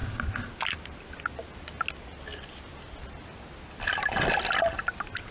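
Lake water sloshing and splashing as a largemouth bass is released, heard muffled through a camera held under the surface. There are scattered small clicks, and a louder burst of splashing comes about four seconds in.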